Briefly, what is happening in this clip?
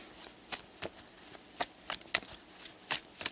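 A deck of playing cards being handled and dealt out.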